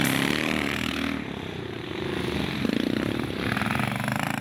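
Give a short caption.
Vintage motocross motorcycle engines revving as the bikes ride the dirt track, their pitch rising and falling with the throttle.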